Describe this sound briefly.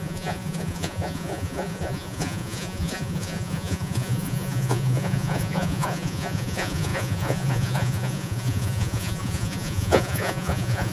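A nylon slotted spatula scraping and tapping against a non-stick wok as egg is stirred and scrambled.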